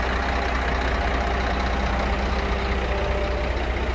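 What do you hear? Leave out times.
Scania P114 380's 11-litre straight-six diesel idling steadily, with a constant low rumble.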